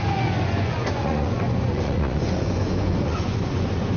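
Cummins ISL9 diesel engine of a 2010 NABI 40-SFW transit bus running under a steady low drone, heard from inside the cabin. A fainter whine falls in pitch during the first second. A few light clicks or rattles sound.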